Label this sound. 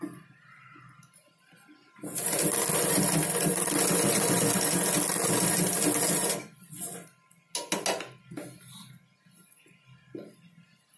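sewing machine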